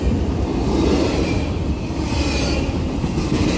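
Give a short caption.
Double-stack container freight train rolling past close by.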